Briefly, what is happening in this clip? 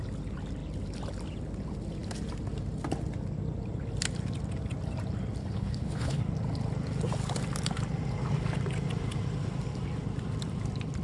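Hands splashing and sloshing in shallow muddy water while fish are grabbed and dropped into a plastic basket. A few sharp clicks and taps stand out.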